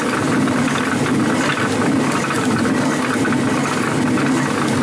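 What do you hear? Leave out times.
A grain mill running, grinding wheat: a loud, steady rumble with a fast, even rattle.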